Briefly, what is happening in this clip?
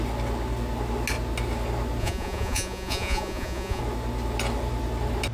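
A few sharp clinks of a glass pot lid and a spoon against a cooking pot over a steady low hum.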